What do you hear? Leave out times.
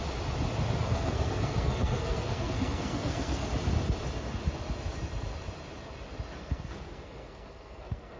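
Long freight train of container flat wagons rolling past at speed.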